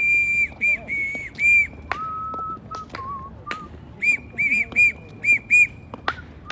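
A small whistle blown in a run of short, steady-pitched toots, some held about half a second. The first and last groups are high notes, with a group of lower notes between them. Light clicks are scattered throughout.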